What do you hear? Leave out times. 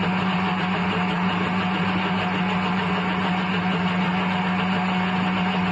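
Kenstar electric mixer grinder switched on and grinding wet wheat in its steel jar, the motor running with a steady hum.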